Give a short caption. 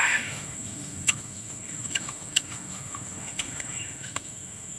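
A person eating ripe sineguelas (Spanish plum) fruit: scattered small clicks of chewing and lip smacking.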